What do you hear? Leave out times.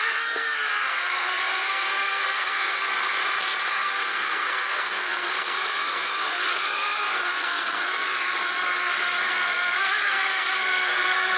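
ES Industry LCHS1454 54V cordless electric chainsaw, with a 14-inch bar and Oregon chain, cutting through a 20 cm log.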